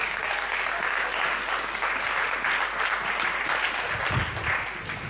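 Audience applauding, a dense patter of many hands that fades out near the end, with a couple of low thumps at the close.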